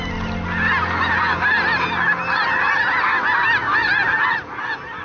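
A flock of waterbirds calling: many short rising-and-falling calls overlapping in a dense chorus that starts about half a second in and breaks off about four and a half seconds in.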